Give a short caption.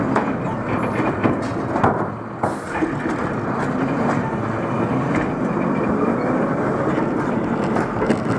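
Automated side-loader garbage truck working its arm: the diesel engine runs under hydraulic load amid repeated clanks and knocks of the arm and cart.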